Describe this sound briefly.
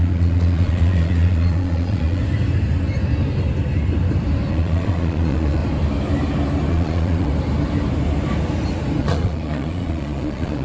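Norfolk Southern mixed freight train passing close by: a steady rumble of steel wheels on rail with clickety-clack over the joints.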